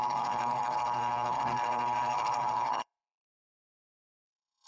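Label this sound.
emergency alert tone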